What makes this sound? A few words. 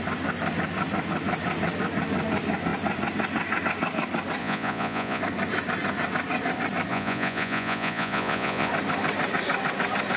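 train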